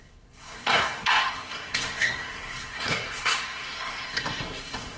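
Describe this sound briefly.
Red-hot Damascus steel knife blade being quenched in a steel quench tank.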